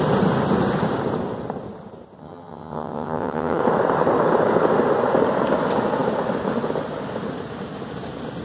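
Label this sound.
ocean waves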